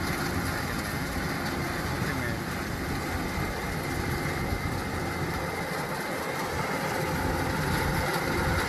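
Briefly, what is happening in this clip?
Kubota DC-105X rice combine harvester running steadily while cutting, its diesel engine and threshing machinery making a continuous hum with a steady higher whine on top, growing a little louder as it comes closer.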